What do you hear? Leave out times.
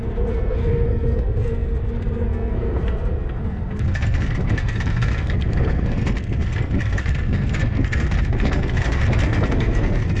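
Wind rushing over an action camera's microphone, with tyre and road noise from a trike rolling along.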